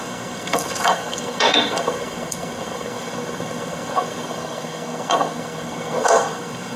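A handful of light metallic clicks and taps from an open-end wrench on a brake bleed screw, spread out with long quiet gaps between them. The screw is being worked open while the brakes are vacuum-bled.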